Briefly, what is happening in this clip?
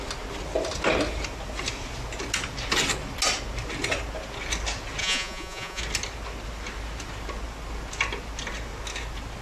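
Irregular small clicks and taps of a screwdriver and fingers working on the scanner parts and wiring of an Océ PlotWave 300 wide-format printer.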